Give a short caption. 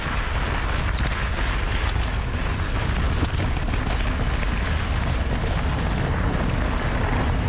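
Steady wind rumble buffeting a GoPro action camera's microphone while a mountain bike is ridden, with the hiss and small rattles of tyres rolling over the trail underneath.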